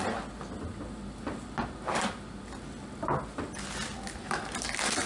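A knife blade slitting open a cardboard trading-card box: a few short, scratchy scrapes, then a denser run of scraping and rustling over the last couple of seconds.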